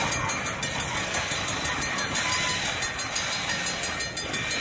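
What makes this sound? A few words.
freight train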